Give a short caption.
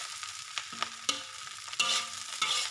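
A metal spatula stir-frying rice in a metal wok: many irregular scrapes and clinks of the spatula against the wok over a steady frying sizzle.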